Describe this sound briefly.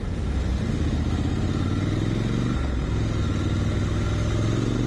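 Triumph Scrambler 1200 XE's 1200 cc parallel-twin engine running under way, its pitch climbing and dropping back several times as the bike accelerates.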